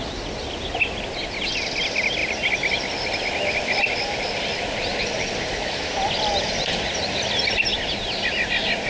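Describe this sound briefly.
Songbirds chirping and trilling in short repeated phrases over faint outdoor background noise.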